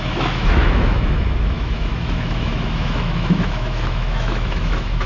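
Heavy armoured vehicle's engine running steadily close by, with a louder low rumble for about half a second near the start.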